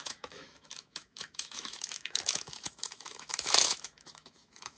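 Foil trading-card booster pack wrapper crinkling as it is handled, then torn open with a short, loud rip about three and a half seconds in.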